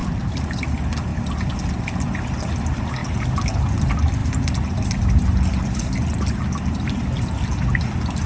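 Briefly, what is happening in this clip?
Stream water running over rocks in a small cascade, a steady splashing rush with no pauses.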